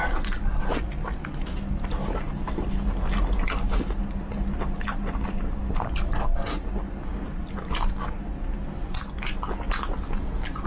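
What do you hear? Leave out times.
Close-miked eating: a man biting, sucking and chewing pieces of fish in red sauce, with many wet lip smacks and mouth clicks at an uneven pace.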